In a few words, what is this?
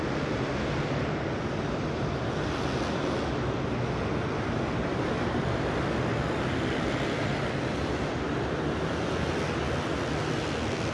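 dirt bike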